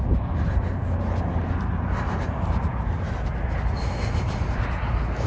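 Outdoor ambience dominated by a steady low rumble, typical of wind on the microphone.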